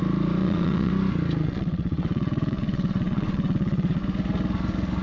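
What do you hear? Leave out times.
1985 Honda ATC 200S three-wheeler's single-cylinder four-stroke engine running under way.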